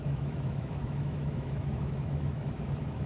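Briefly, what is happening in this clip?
A steady low hum under an even hiss, unchanging throughout, like a motor or engine running.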